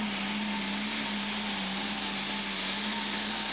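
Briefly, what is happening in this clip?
Super stock pulling tractor's turbocharged diesel engine running hard and loud, its pitch wavering.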